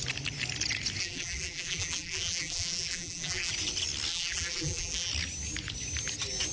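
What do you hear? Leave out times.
Swiftlets calling, adults with chicks: a dense, unbroken chorus of rapid clicking twitters.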